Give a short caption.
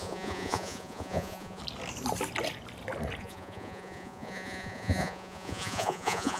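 Water splashing and sloshing as a hooked carp is played at the surface, with scattered sharp knocks and clicks of fishing tackle being handled.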